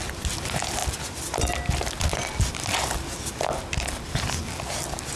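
Silicone spatula mixing softened butter in a glass bowl: soft sticky squelching and scraping, with irregular clicks where the spatula meets the glass and two louder knocks near one and a half and three and a half seconds in.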